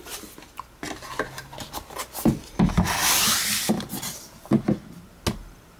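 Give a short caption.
Cardboard Blu-ray box set handled and closed.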